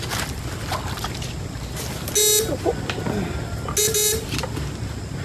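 Electrofishing rig buzzing in short loud bursts as current is switched through the two probes in the creek water to stun eels: one burst about two seconds in, then a quick pair about three and a half seconds in.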